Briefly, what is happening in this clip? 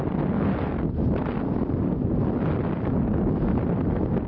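Heavy wind buffeting a GoPro Hero 2 camera's microphone on a moving boat: a loud, steady, low rumble with no pitched engine note standing out.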